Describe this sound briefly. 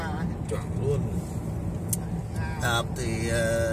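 Steady low rumble of a car's engine and tyres on the road, heard from inside the moving car's cabin. Faint voices talking come and go.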